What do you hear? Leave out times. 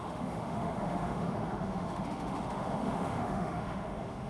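Highway traffic passing.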